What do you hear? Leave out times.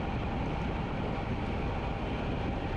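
Steady wind noise and tyre hum from a road bike ridden at speed, heard on a camera mounted on the bike.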